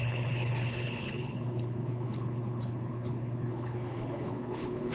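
Water running from a bathroom sink tap over a steady low hum; the water stops about one and a half seconds in. After that come several sharp clicks and knocks, while the hum carries on.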